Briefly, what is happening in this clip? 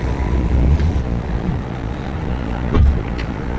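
Steady low rumble of city street traffic.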